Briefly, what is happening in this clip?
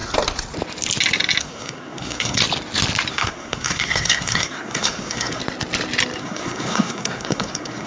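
A cut-up engine wiring harness being pulled and worked free by hand: its plastic loom and connectors rustle, crackle and click irregularly.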